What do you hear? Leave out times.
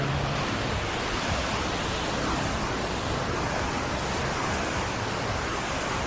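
Ocean surf washing onto a beach.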